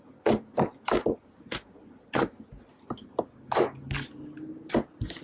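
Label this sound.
slime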